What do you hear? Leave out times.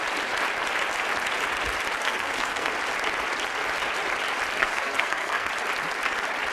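Audience applauding, a dense, steady clapping of many hands held at an even level.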